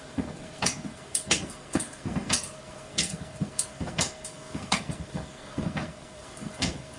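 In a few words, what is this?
stepper machine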